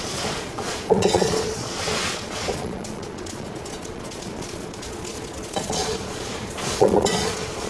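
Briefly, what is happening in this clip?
A metal spatula stirs and scrapes dried red chillies, mustard seeds and fenugreek roasting in a steel pan, with irregular clatter, while the mustard seeds crackle as they pop, the sign that the pickle masala is roasted enough.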